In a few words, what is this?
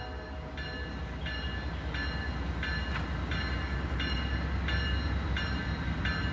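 diesel locomotive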